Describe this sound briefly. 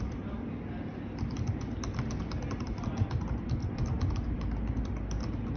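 Rapid, irregular clicks of keys being typed on a keyboard as an email address is entered.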